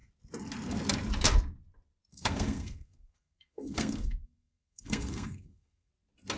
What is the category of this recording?
Sound effects > Objects / House appliances